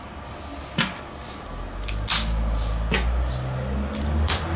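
Black K'nex plastic rods being snapped into a white K'nex snowflake connector: a run of about five sharp plastic clicks, the loudest near the middle, with a low rumble underneath from about one and a half seconds in.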